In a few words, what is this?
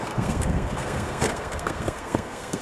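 tackle box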